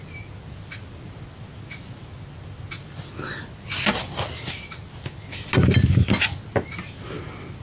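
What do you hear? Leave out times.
Small hand tools being handled on a work table.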